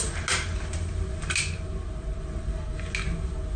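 A comb being run through freshly flat-ironed bangs, giving a few short, sharp scrapes and clicks: two close together about half a second and half a second in, another about one and a half seconds in, and a faint one near the end.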